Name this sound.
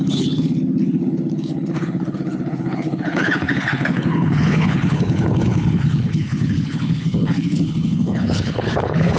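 motorcycle engine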